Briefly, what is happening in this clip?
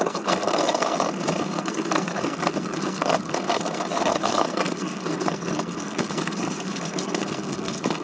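Continuous rattling and rumbling of a bicycle being ridden, with dense irregular clatter.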